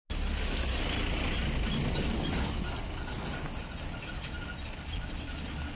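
A small pickup truck's engine and tyres on a dirt road as it drives past, a steady low rumble that cuts in abruptly and is loudest about two seconds in.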